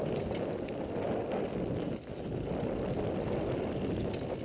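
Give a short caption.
Mountain bike (a Turner RFX) riding a dirt singletrack: steady crunch of knobby tyres on gravelly ground.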